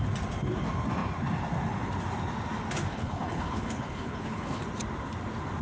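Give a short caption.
London Underground Jubilee line train (1996 Stock) running on open track, heard from inside the carriage: a steady rumble of wheels on rail.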